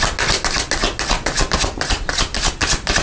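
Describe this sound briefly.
A tarot deck shuffled by hand.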